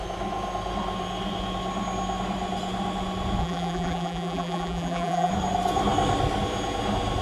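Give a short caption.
Whirlpool FL 5065 front-loading washing machine spinning at 600 rpm with its door open: a steady motor whine over the rumble of the turning drum, having just come up to speed.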